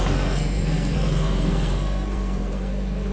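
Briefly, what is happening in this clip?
Yanmar compact tractor's diesel engine running steadily while it pulls a rotary tiller through the field.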